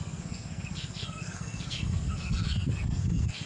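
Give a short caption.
Rural outdoor ambience: small birds chirping and whistling over and over against a steady high insect buzz.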